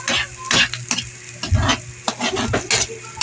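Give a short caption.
Metal spatula clacking and scraping against a wok in irregular strokes while ginger and garlic are stir-fried in oil, with a light sizzle underneath.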